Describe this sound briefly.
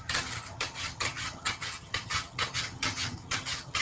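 Scissors cutting a long strip from a sheet of A4 printer paper.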